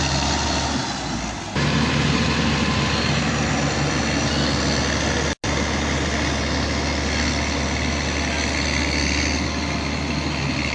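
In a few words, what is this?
motor grader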